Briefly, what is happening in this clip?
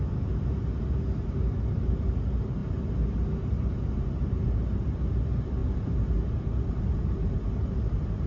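Steady airliner cabin noise on descent: a low rumble of the engines and rushing air, with a steady hum running through it.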